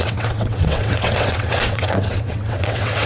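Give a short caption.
Cardboard shipping box being torn open by hand: irregular tearing, crinkling and crunching of cardboard.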